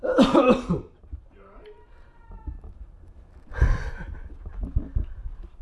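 A person laughing, then a short harsh cough-like burst about three and a half seconds in, followed by a few low thuds.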